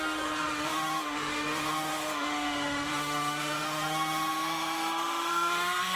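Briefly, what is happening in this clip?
Yamaha TZ250's two-stroke twin engine running hard at high revs, its note rising and falling and stepping with throttle and gear changes.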